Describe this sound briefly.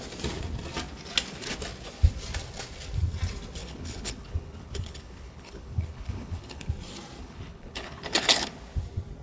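Stiff starched lace rustling and crinkling as it is folded into pleats and pinned by hand.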